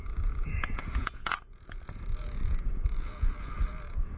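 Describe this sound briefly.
Conventional fishing reel being cranked hard against a hooked fish, with irregular clicks and knocks from the reel and rod handling over a steady low rumble.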